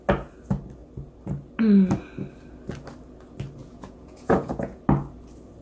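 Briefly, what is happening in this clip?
Tarot cards being handled and tapped on a tabletop.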